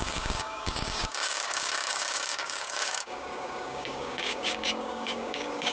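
Metal scraping and rubbing as a thin steel rod is worked against a homemade steel bending jig, stopping abruptly after about three seconds, then a run of light metallic clicks.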